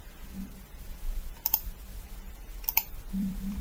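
Two faint computer mouse clicks, about one and a half seconds in and again about three seconds in, over near silence.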